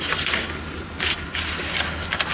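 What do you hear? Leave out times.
A square of kami origami paper being folded, pinched and creased by hand: intermittent rustling and crinkling with scattered small clicks.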